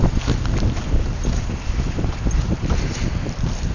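Footsteps on the rocky, frozen lakeshore, a run of irregular short steps, with wind rumbling on the microphone throughout.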